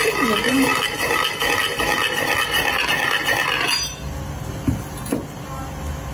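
Flat metal disc pressed and turned on rice grains in a porcelain jar, a dense gritty scraping of grains against metal and ceramic. The scraping stops suddenly about three and a half seconds in, and two light knocks follow about a second apart.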